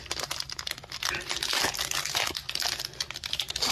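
Foil booster-pack wrapper being torn open and crinkled by hand: irregular crackling, with one louder rip just before the middle.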